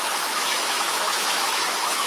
Listening to the dripping walls of mineral water evaporation tower. Night time - no constantly talking crowd inside...
Birštono savivaldybė, Kauno apskritis, Lietuva, 19 June 2022